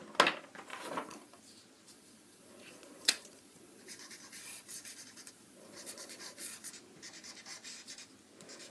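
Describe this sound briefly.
Felt-tip markers stroking across paper in short, repeated lines, a faint rubbing scratch.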